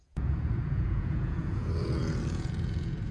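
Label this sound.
car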